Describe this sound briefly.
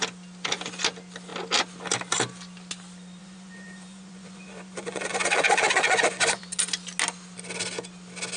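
Fine-toothed hand saw cutting a notch into a small wooden block, in two spells of short rasping strokes, with scattered light clicks and knocks of wood and tools before and after.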